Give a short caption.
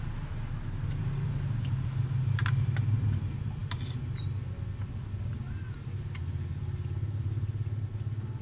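A steady low rumble with several sharp clicks of a metal spoon against a ceramic plate while eating.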